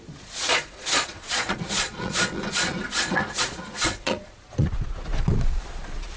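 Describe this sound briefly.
Broom sweeping a wooden plank floor in quick repeated strokes, with footsteps and knocks on the boards.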